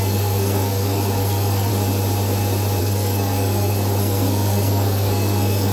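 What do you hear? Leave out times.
Vulcan FC-500VC flatbed cutter running with a steady hum as it starts its job, reading the registration mark and QR code on the print.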